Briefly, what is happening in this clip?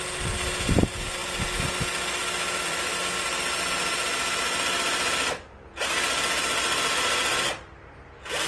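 Cordless 18 V drill running steadily as it bores into a metal tube clamped in a bench vise.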